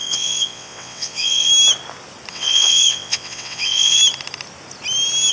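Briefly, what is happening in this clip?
Harris's hawks calling.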